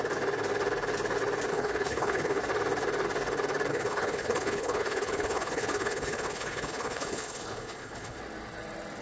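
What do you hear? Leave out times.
CNC milling machine milling lead: a steady whine from the spindle and cutter.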